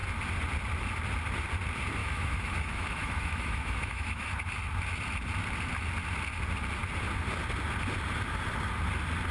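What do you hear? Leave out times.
Skydiving freefall wind: air rushing past a body-worn camera's microphone at freefall speed, a steady, loud, unbroken rush with buffeting on the microphone.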